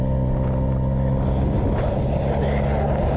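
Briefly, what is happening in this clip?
Side-by-side utility vehicle's engine running at a steady, even speed, loud and close.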